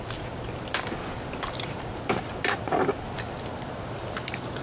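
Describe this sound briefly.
A person eating spicy braised chicken at close range: chewing and biting.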